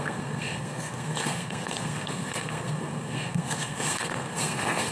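Catalogue pages being handled and turned by hand: faint paper rustles and soft flicks, with one sharper click about four seconds in.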